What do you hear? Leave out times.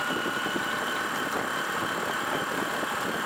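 Motorcycle engine idling steadily.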